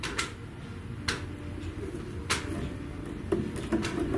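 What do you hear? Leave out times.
Hand upholstery work on a wooden chair frame: scattered sharp taps and knocks.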